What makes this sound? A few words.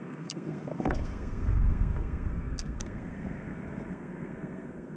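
wind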